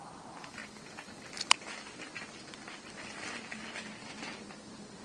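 Plastic-wrapped pillowcase package being handled, its wrapping crinkling and crackling. There is one sharp click about one and a half seconds in, and a longer spell of crinkling near the end.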